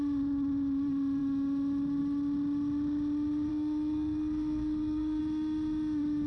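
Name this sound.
motorcycle engine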